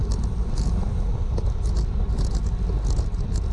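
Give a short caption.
Wind rushing over a GoPro microphone on a bicycle moving at criterium race speed: a loud, steady low rumble, with scattered light clicks and ticks throughout.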